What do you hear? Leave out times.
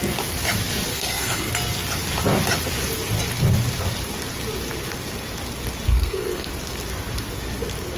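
Chopped vegetables sizzling in hot oil in a steel wok.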